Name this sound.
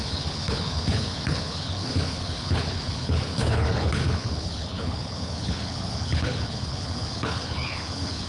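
basketball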